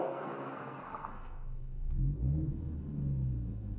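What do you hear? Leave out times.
Ford Focus ST's turbocharged 2.0-litre four-cylinder with a sport exhaust, launched hard from a standstill and accelerating past.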